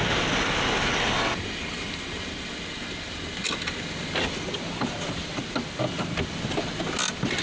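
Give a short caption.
Car heard from inside the cabin.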